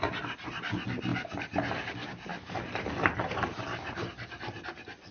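American bully dogs panting while they play.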